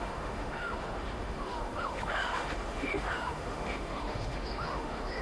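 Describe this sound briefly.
A flock of birds calling continuously, many short rising and falling honking calls overlapping one another.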